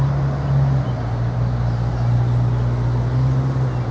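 Intermodal freight train's cars rolling along the rails with a steady low rumble.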